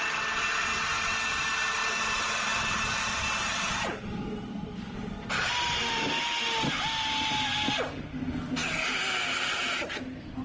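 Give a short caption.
Pneumatic die grinder running with a steady high whine and air hiss as its burr trims a polypropylene weld bead on a plastic bumper cover.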